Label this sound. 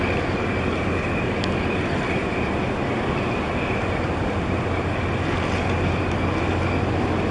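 ambient noise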